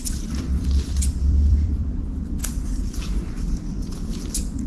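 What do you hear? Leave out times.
Grooming scissors snipping through dog fur.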